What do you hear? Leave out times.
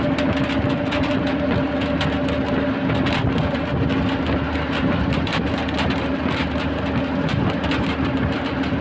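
Inside a moving diesel passenger bus at speed: a steady engine drone and hum over road and wind rumble, with small rattles and clicks from the bus body.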